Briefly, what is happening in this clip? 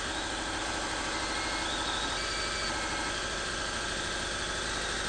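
Cordless drill running slowly and steadily with a flat-tip spot-weld bit, drilling out spot welds in high-strength steel body panel: an even mechanical whirr with a fine rapid vibration.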